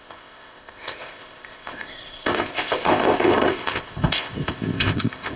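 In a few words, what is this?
bamboo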